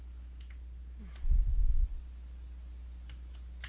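A few faint, scattered computer mouse and keyboard clicks, with a louder low muffled thump about one and a half seconds in and a steady low hum underneath.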